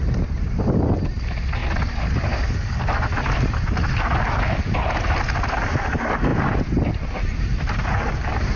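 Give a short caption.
Wind rushing and buffeting over the microphone of a rider-mounted camera on a fast mountain-bike descent, with irregular rattles and knocks of the bike running over a dry dirt and rock trail.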